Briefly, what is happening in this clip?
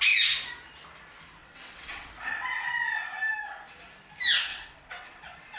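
Indian ringneck parakeets calling.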